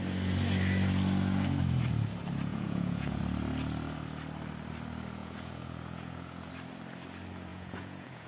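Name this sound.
vehicle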